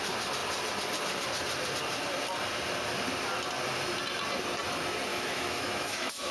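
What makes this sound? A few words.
factory machinery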